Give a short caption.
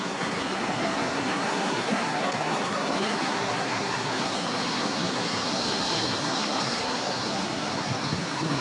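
Steady rush of surf on a pebble shore, an even hiss with no clear breaks.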